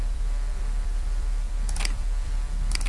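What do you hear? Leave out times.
Computer mouse clicking about twenty times at irregular intervals, over a loud, steady electrical hum with a buzz of overtones.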